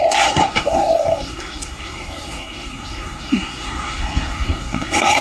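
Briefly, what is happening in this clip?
Aluminium cooking pot and lid clanking and clattering as the pot is handled on a clay wood-fired stove, lifted off and set down.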